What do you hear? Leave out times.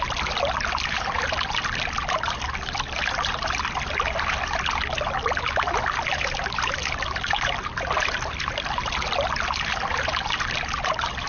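Steady, dense noise of a large stadium concert crowd, with a low hum underneath.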